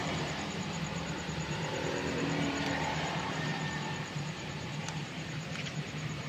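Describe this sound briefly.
Steady low background rumble.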